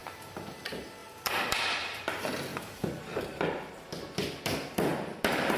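Claw hammer striking nails through overlapping wooden boards, the nails serving as hinge pins. There are a few light taps, then from about a second and a half in a run of sharp, irregular blows, several to the second at times.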